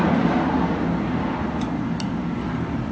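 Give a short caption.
A broad rushing noise swells and slowly fades, with a few light clinks of a metal knife against a china plate as a soft caramel pudding is cut.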